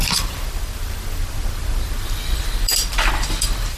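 Steel hand tools clinking and scraping on a Sturmey-Archer three-speed hub's axle and locknut: a sharp scrape just after the start and another about three seconds in, each sliding down in pitch, then a few small clicks, over a low steady hum.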